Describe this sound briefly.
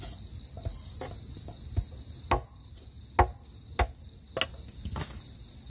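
A machete repeatedly strikes a metal rod on a wooden chopping block.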